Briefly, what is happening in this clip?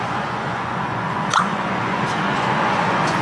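Steady low hum and hiss of room background noise.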